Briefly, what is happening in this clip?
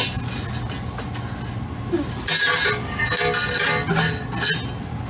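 Light clinks and rattles as a resin ball-jointed doll is handled on and lifted off its metal doll stand.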